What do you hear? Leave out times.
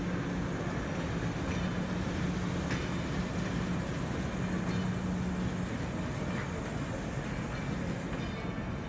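Class 08 diesel shunter's English Electric six-cylinder engine running with a steady hum as it slowly hauls a rake of coaches. Scattered clicks come from the wheels passing over the rails.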